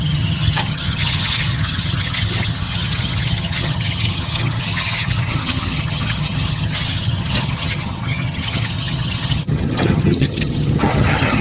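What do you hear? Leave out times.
Water from a garden hose running and trickling into the hollow metal pole of a basketball hoop.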